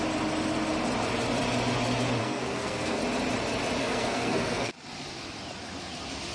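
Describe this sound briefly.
Diesel engine of heavy earthmoving machinery running steadily.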